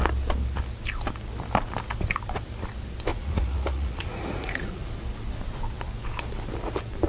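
Close-miked biting and chewing of a crunchy baked cookie pie crust: many sharp, irregular crunches and crackles as it is bitten and chewed.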